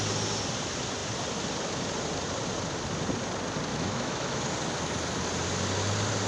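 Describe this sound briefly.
Farm tractor's diesel engine working steadily as it pushes a boat trailer into the surf.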